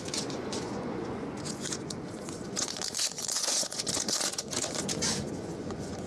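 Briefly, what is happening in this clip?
Crinkling and tearing of a foil trading-card pack wrapper, together with cards being handled, in two crackly bursts.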